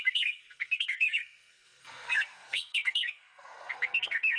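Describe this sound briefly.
Red-vented bulbul nestlings chirping in short, scattered calls over a faint low hum.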